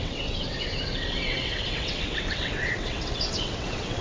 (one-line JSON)
{"title": "Early in the morning with mosquitos, Taavi Tulev", "latitude": "59.39", "longitude": "25.56", "altitude": "72", "timezone": "Europe/Berlin"}